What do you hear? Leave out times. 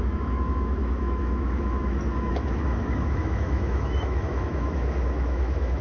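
Diesel locomotive engine rumbling heavily as the unit rolls slowly past at close range while backing down a yard track.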